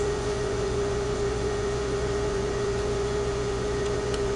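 Steady mechanical hum with one constant mid-pitched tone and a low rumble under it, unchanging throughout.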